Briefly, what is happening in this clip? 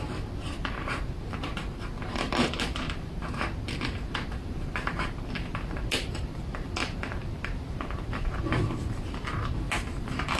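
Paper planner stickers being peeled from their backing and pressed onto a planner page: soft crinkling and scratchy rustles with scattered small clicks and taps.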